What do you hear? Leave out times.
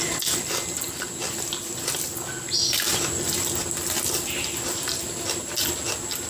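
Close-up eating sounds of rice and curries being eaten by hand.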